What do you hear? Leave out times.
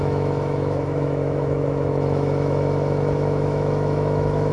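Triumph Bonneville T214's air-cooled parallel-twin engine running steadily at cruising speed through a TOGA aftermarket exhaust, heard while riding.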